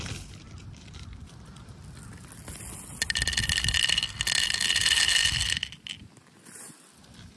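Hard sugar-coated chocolate candies poured from a bag into a wooden bowl, a dense clattering rattle of many small pieces hitting the wood and each other. It starts about three seconds in and lasts roughly two and a half seconds.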